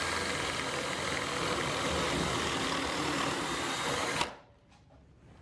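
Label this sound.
power drill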